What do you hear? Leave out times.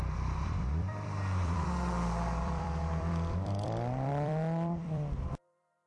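Car engine heard through a bonnet-mounted camera as the car drives on a race track.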